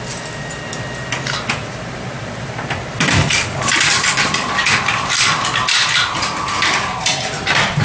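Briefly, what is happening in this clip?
Dover elevator doors sliding shut: a steady hum.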